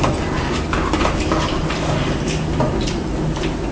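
Light, scattered clicks and scrapes of forks against plates and a frozen-meal tray during a meal, over a steady low hum.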